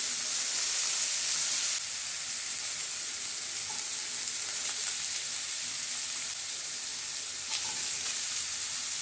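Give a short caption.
Mushrooms sizzling in oil in a stainless steel pan while a spatula scrapes and stirs them.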